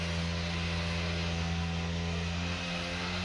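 A steady low mechanical hum with a pitched drone.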